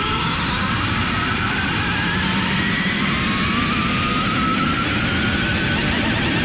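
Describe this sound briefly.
Onboard sound of a high-speed RC speed-run car accelerating. The whine of its electric drive motors (one driving the front wheels, one the rear) rises steadily in pitch over a dense rush of wind and road noise.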